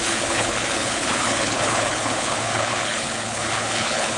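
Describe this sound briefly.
Sikorsky S-61 helicopter, its twin turboshaft engines and main rotor running steadily and loudly, as it flies in and hovers low over water.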